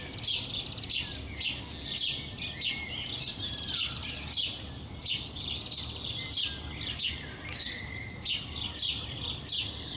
Hálkova, Česká Lípa - Ptáci / Birds
Česká Lípa city, housing estate Slovanka, morning birds singing from window of my home. Tascam DR-05x with build-in microphones, cutting in Audacity.
Severovýchod, Česká republika